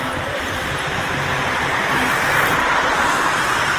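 Steady street noise of a mass of bicycles rolling past on an asphalt city road, over a background of traffic. It swells slightly in the middle.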